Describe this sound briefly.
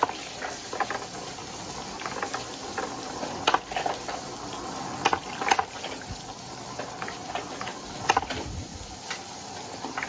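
Water running steadily down rain-gutter chutes while painted wooden balls roll along them, knocking sharply against the gutters at irregular moments.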